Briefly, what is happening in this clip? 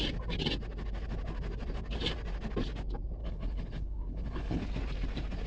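A metal spatula scraping and knocking against a wok as it stirs browned coconut residue (blondo), which is drying out in the last stage of cooking down coconut milk into oil.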